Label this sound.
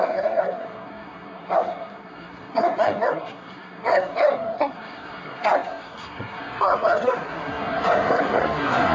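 dog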